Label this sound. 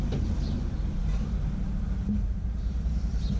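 spray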